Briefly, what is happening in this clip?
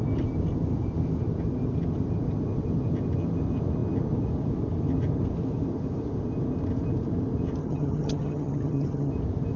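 Steady low road and tyre rumble inside the cabin of an electric Tesla Cybertruck cruising at about 35 mph.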